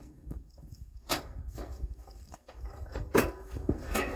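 Knocks, clunks and rattles of a riding lawn tractor's body and frame as it is tipped up onto its back end by hand. One sharp knock comes a little over a second in, and several more come in the last second and a half.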